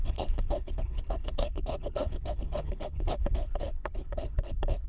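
A knife scraping a Waxwood Stick, a wooden tinder stick with a waxy outer surface, to raise fine tinder shavings. The scraping strokes come quickly and evenly, about five a second.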